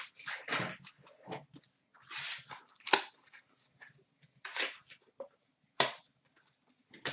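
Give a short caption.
A 2012-13 Panini Prime hockey card box being unwrapped and opened by hand: plastic wrapper crinkling and tearing, cardboard box opening and the foil-wrapped pack being lifted out, in irregular rustling bursts.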